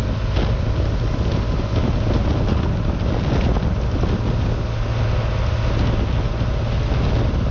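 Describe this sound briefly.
A 1972 Porsche 914-6's air-cooled 2.7-litre twin-plug flat-six cruising at a steady pace.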